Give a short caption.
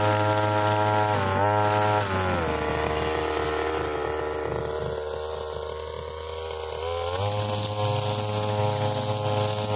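Brushcutter's small engine running at high revs while cutting grass, dipping briefly in pitch a few times.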